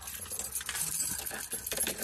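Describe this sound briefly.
Car keys jangling.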